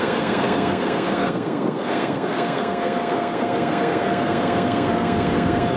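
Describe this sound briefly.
Trains at a station platform.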